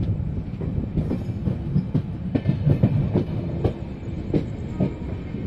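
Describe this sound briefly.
Train running on the rails through a yard: a steady rumble, with the wheels clattering over rail joints and points at uneven intervals.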